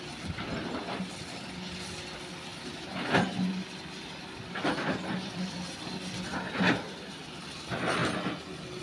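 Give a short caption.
Hitachi hydraulic excavator's engine running steadily while it digs and loads soil into a dump truck.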